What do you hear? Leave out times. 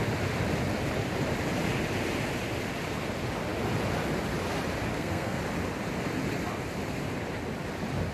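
Choppy sea surging and washing back over a rocky shore: a steady wash of surf that swells and eases.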